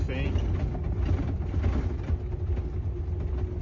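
Heavy truck driving on a rough road, heard from inside the cab: a steady low engine and road rumble with a constant drone, and frequent small knocks and rattles as the cab shakes over the uneven surface.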